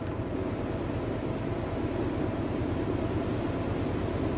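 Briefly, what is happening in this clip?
Diesel locomotives of an approaching train running steadily, their engine note growing slowly louder.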